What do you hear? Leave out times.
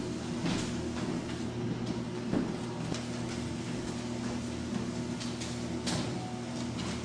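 Fellowes strip-cut paper shredder running with a steady motor hum, chewing through card-mounted artworks with irregular crunching and rattling.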